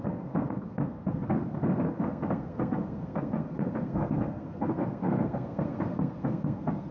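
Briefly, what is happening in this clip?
Fireworks display.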